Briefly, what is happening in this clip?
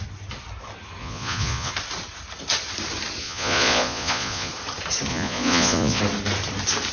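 Puppies moving about on wrapping paper spread on the floor: scattered sharp clicks and rustling.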